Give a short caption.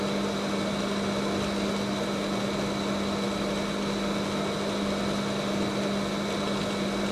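Hot air rework gun's blower running steadily, a low hum with a faint high whine, as it blows hot air to shrink heat-shrink tubing onto a power lead.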